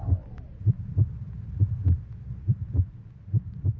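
Heartbeat sound, a slow double thump (lub-dub) repeating about once a second and fading toward the end.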